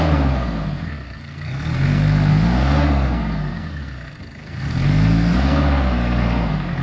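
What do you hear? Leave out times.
Lifted Toyota Hilux pickup's engine pulling at low revs as the truck crawls over rough, humpy ground.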